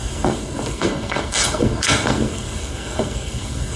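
Resistance-strap handles and their clips clicking and knocking as they are attached to the straps: a handful of sharp clicks, the two loudest about a second and a half and two seconds in.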